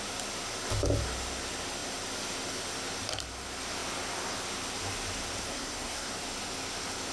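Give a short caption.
Hands handling a frozen sea urchin and a spool of bait-binding thread while wrapping the thread around it.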